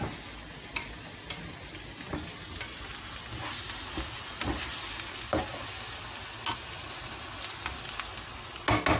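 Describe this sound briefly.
Curry leaves and onion frying in oil in a pan, a soft sizzle under the scrape and tap of a spatula stirring now and then.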